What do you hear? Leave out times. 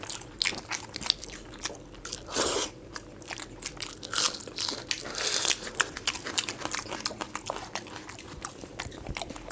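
Two people eating rice and curry by hand, close-miked: chewing and mouth smacks with fingers working the food on steel plates, heard as a run of short, irregular clicks and smacks.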